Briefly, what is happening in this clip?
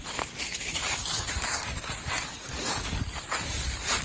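Footsteps walking through thick dry fallen leaves: a continuous crunching and rustling of leaf litter underfoot, in a steady walking rhythm.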